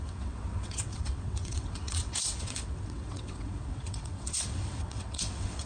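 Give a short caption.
Plastic wrapper being peeled and crumpled off an L.O.L. Surprise toy ball by hand.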